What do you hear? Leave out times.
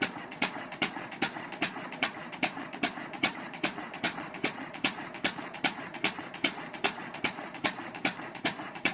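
1916 International Harvester Mogul 6 hp hopper-cooled single-cylinder stationary engine running.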